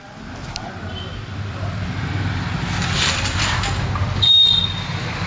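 Steady low background rumble that fades in at the start, with a brief high chirp about four and a half seconds in.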